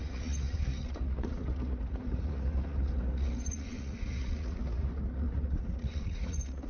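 Mountain bike rolling along a dirt trail: steady tyre and drivetrain noise over a low wind rumble, with a faint steady hum and a few short, very high chirps.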